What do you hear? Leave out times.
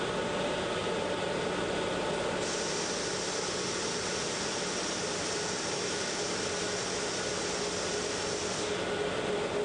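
Steady machinery drone of pumps and motors running in a wood-treatment plant's equipment room, a continuous noise with several steady hum tones held at an even level.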